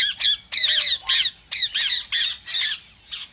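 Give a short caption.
Rose-ringed (ring-necked) parakeets calling: fast strings of short, high squawks.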